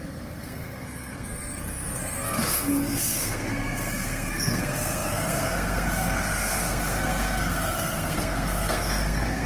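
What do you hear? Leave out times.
Peterbilt 320 garbage truck with an Amrep Octo automated side-loader pulling up, its engine growing louder as it approaches, with air brakes.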